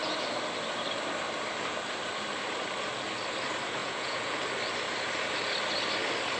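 The diesel engine of a truck loaded with oil palm fruit, labouring steadily as it climbs a steep, rough dirt hill.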